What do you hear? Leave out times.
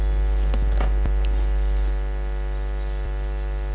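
Steady electrical mains hum with a ladder of overtones and a thin high whine, picked up by the recording setup.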